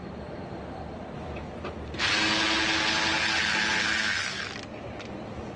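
Cordless power tool running in one steady burst of about two and a half seconds, starting sharply about one and a half seconds in and stopping sharply, as it backs out a Torx fender liner bolt.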